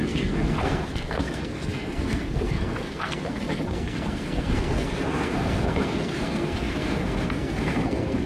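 Wind buffeting the microphone on a small boat at sea: a steady low rumble with water washing around the hull and a few short knocks.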